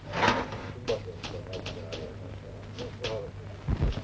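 Papers being handled: a short rustle about half a second in, then several brief light rustles and clicks, with faint murmuring and a steady low hum underneath.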